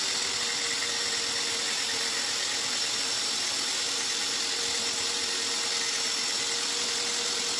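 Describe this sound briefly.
Juicer's electric motor driving a homemade mini lathe, running steadily with a whine.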